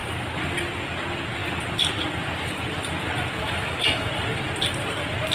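Eating by hand: a few short, soft wet clicks and squishes from fingers and mouth as fried fish is picked apart and eaten, over a steady low background hiss.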